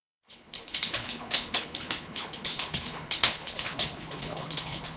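Dogs' claws clicking rapidly and irregularly on a wooden floor as excited dogs move about, starting about half a second in, over a faint low hum.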